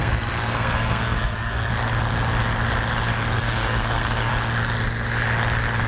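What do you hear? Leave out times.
Oliver 1850 tractor's turbocharged Perkins six-cylinder diesel running steadily under load, pulling a chisel plow through corn stalks.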